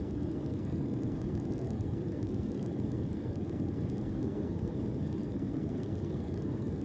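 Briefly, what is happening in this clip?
Steady low cabin noise inside a Boeing 777-300ER climbing out after takeoff: its GE90-115B engines and the air rushing past the fuselage, with a faint steady whine above.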